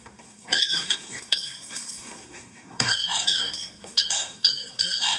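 Squeaky dog toy squeaked over and over as a fox terrier puppy chomps on it: a short run of quick squeaks about a second in, then a longer run from about three seconds on.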